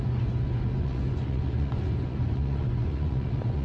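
A steady low hum under even background noise, with two faint soft clicks, about two seconds in and shortly before the end.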